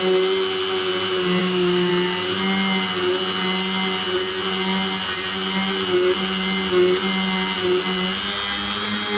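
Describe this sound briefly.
Dremel rotary tool running steadily at high speed with a polishing point working inside a 1911 .45 barrel's throat and chamber.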